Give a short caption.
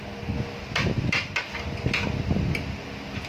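Close-up eating sounds: noodles slurped and chewed.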